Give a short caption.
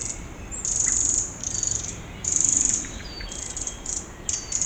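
Eurasian wren giving its alarm call: faint, high, dry churring rattles repeated again and again with short irregular pauses, with a few short sharp notes between them. It is the alarm of a wren mobbing a predator near its hidden nest.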